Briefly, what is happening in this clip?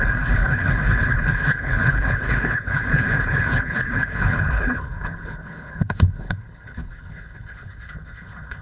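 LMP3 prototype's Nissan V8 heard from inside the cockpit, running steadily at low speed with a high whine over it.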